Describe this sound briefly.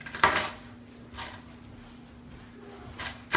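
A tangled bundle of Christmas string lights being handled and shaken: plastic bulbs and wire clicking, rustling and rattling against each other in quick irregular bursts.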